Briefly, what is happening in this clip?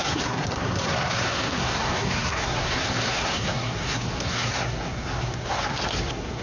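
Close-up chewing of a mouthful of burger, with irregular rustling of its paper wrapper and a few short clicks late on, over a low steady hum.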